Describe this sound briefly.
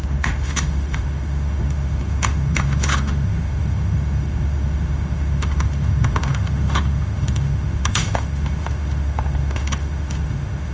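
Scattered clicks and taps of a plastic Fujifilm Chic Motor compact film camera and a 35mm film roll in its foil pouch being handled, with the camera back opened for loading, and a few sharper clicks. A steady low hum runs underneath.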